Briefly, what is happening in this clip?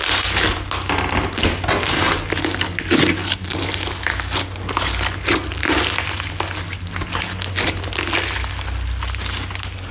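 Hands squishing, squeezing and pressing glossy slime mixed with makeup and glitter, giving irregular wet crackles and pops, with a couple of quieter pauses while the slime is left alone.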